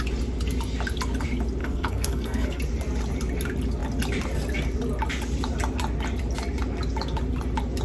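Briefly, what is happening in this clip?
A pot on the stove boiling hard, really bubbling, with a constant patter of small irregular pops over a steady low hum.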